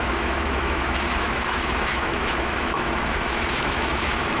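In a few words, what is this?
tissue paper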